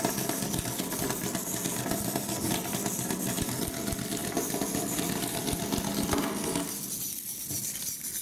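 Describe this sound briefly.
Hexbug Larva robotic toy switched on and crawling on a tabletop: its motor buzzes and its plastic body rattles steadily against the surface.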